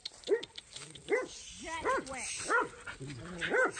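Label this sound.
dog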